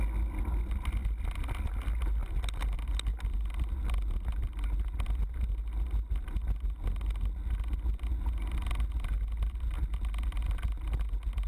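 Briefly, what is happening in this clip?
Mountain bike riding over a rough dirt track, heard from a camera mounted on the handlebars: wind buffets the microphone in a loud, steady low rumble, with constant small rattles and knocks from the bike shaking over the ground.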